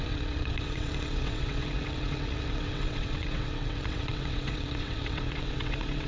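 Suzuki motorcycle engine running at a steady cruise, heard from on board the bike. The engine note holds even with no revving, and a few light clicks sound over it.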